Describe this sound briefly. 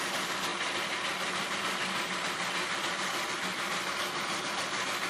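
Darjeeling Himalayan Railway steam locomotive on the move, heard from the front of the engine: a loud, steady, dense noise of the running locomotive on the track, with a faint steady hum underneath.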